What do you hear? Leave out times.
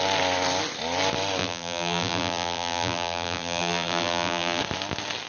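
Backpack two-stroke brush cutter running as it cuts tall grass, its engine pitch rising and falling over and over as the head bogs into the grass and frees up again.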